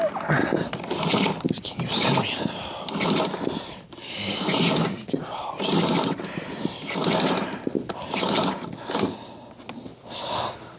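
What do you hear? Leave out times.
Power cord being drawn out of the cord reel of a Bosch Premium Electric Duo XXL canister vacuum hand over hand.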